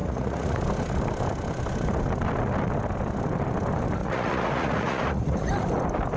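Wind buffeting the phone's microphone on an open ride, with a vehicle running underneath as a steady rumble. About four seconds in, a louder rush of hiss lasts about a second.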